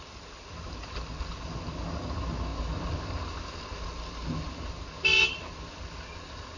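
A motorcycle horn gives one short toot about five seconds in, and a second toot starts right at the end. Under it runs the low rumble of the ride, swelling through the middle.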